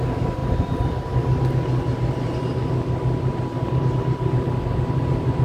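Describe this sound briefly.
Steady low hum with a thin, high whine held throughout, from electric locomotives standing in a freight rail yard.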